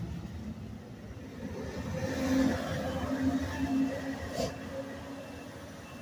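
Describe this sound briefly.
NJ Transit electric commuter train pulling out of the station.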